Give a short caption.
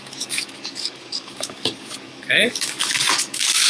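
Scissors cutting through paper: a run of short, irregular snips with paper rustling.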